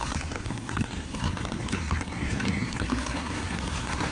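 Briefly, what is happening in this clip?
Steady rain falling on wet paved paths and grass, with irregular sharper taps and soft thumps.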